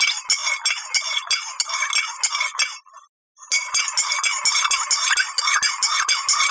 Sound effects > Objects / House appliances
stirring-liquid-in-cup
A spoon swirling liquid inside a cup. Recorded with Zoom H6 and SGH-6 Shotgun mic capsule.
stirring, liquid, kitchen, stir, mug